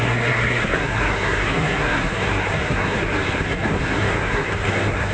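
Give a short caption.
Boat engine running steadily with an even, low drone that holds one pitch throughout.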